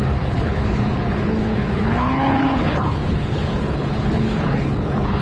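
Two-stroke 600cc race snowmobile engine running at speed, heard from on the sled. About two seconds in its pitch rises briefly and falls back.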